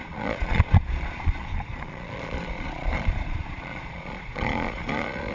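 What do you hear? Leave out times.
Yamaha WR450F dirt bike's single-cylinder four-stroke engine, ridden hard off-road, its revs rising and falling with throttle and gear changes. Frequent sharp knocks and clatter come from the bike over rough ground.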